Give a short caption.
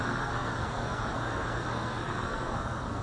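Airflow rushing over a camera mounted on a small aircraft in flight, over a steady low drone from the aircraft's motor.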